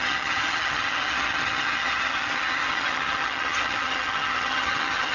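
Sound-equipped HO scale model diesel locomotives running steadily, their onboard diesel engine sound playing as an even, unchanging engine drone.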